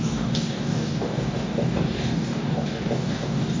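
Steady low hum of room noise with faint, irregular taps and strokes of a dry-erase marker writing on a whiteboard.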